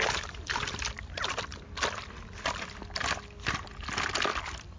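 Freshly caught fish thrashing in a plastic bucket of water, splashing in short bursts over and over, a little more than once a second.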